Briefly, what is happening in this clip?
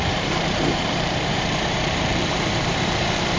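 Motorcycle engines running while riding on a paver-stone road.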